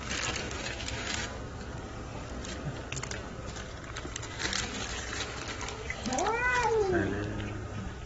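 A cat meows once, one long call rising then falling in pitch, about six seconds in, begging for food. Light rustling of a plastic food bag comes and goes before it.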